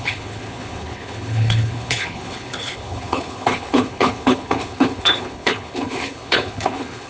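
A spatula stirring onion and chilli paste in a small nonstick saucepan, scraping and knocking against the pan. The knocks become a steady rhythm of about three a second from about halfway in, after a few scattered taps of a spoon adding paste.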